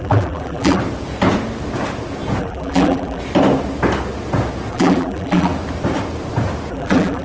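Footfalls of a three-minute step test: feet stepping up onto and down off a low aerobic step in a steady rhythm, about two knocks a second, some louder than others.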